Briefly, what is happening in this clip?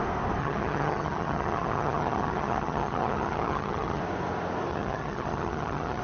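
Steady drone of a passing lake freighter's diesel engines, with several held tones over a rumble.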